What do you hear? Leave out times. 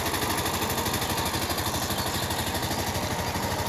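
Two-wheel power tiller's single-cylinder diesel engine running steadily with a fast, even chug as it works through deep mud.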